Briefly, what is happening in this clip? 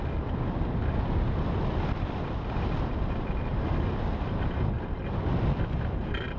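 Wind rushing over a GoPro's microphone on a hang glider in flight: a loud, steady, low rush of airflow noise.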